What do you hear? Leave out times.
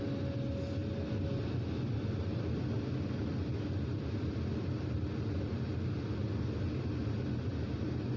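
Heavy diesel engines of an excavator and a dump truck running steadily while soil is loaded and the full truck pulls away.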